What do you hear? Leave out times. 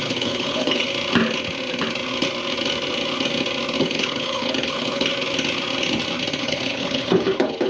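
Drain-cleaning machine running steadily while clearing a plugged kitchen-sink drain, with a few sharp knocks along the way.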